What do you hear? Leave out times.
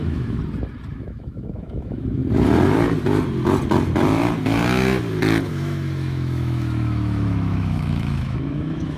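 Quad ATV engine revving and accelerating, its pitch climbing and dropping in two bursts of throttle, with steadier running between.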